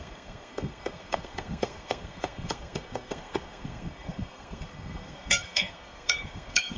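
Light sharp taps repeating about three times a second, then a few louder, brighter clicks, over a low uneven rumble; the sound cuts off abruptly near the end.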